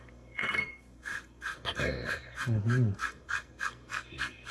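Hand pepper mill grinding in quick rasping twists, about five strokes a second, after a single sharp click near the start.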